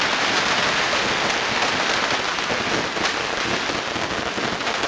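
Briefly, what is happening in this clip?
Bottle rockets fired en masse from a beehive rocket launcher, a dense, unbroken barrage of bangs and whizzing.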